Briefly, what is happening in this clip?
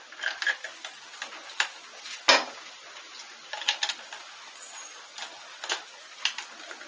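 Small metallic clicks and clinks as a flap disc and its clamping washer are fitted and tightened onto an angle grinder by hand.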